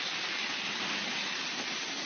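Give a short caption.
BAE Hawk T1 jets taxiing past, their Rolls-Royce Turbomeca Adour turbofan engines running at taxi power: a steady high-pitched jet whine over a rushing hiss.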